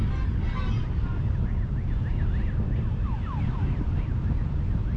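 A warbling siren, its pitch sweeping quickly up and down a few times a second, starts about one and a half seconds in. Under it is the steady rumble of wind and engine from riding on a small motorcycle.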